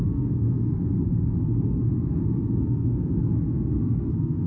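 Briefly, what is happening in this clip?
Steady cabin noise of a Boeing 737-800 in cruise, heard inside the cabin beside the wing: a dense low rumble of engines and airflow.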